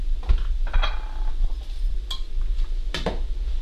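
A serving utensil scraping and clinking against a frying pan and a plate as stir fry is dished out: several sharp clinks, some briefly ringing, over a steady low hum.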